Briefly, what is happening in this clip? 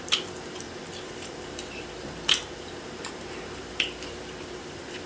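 Close-up eating sounds of snow crab.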